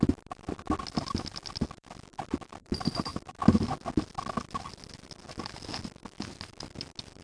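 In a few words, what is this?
airsoft gun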